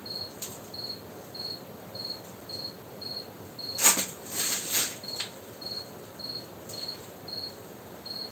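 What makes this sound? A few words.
cricket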